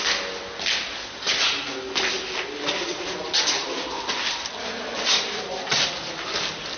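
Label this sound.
footsteps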